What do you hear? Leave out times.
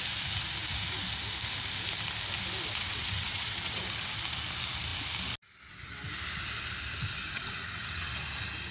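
Steaks sizzling in butter in a hot cast iron skillet, a steady frying hiss.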